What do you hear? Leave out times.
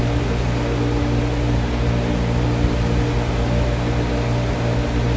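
Steady hum with a hiss over it, like a fan or an electrical appliance running, unchanging throughout.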